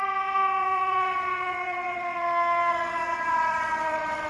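Fire engine's mechanical siren winding down, its wail falling slowly and steadily in pitch.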